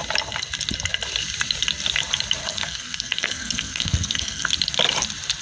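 Sliced onions frying in hot oil in a steel pan for a tadka: a steady sizzle full of small crackles, with a metal spoon stirring through them.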